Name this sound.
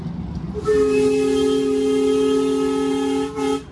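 steam whistle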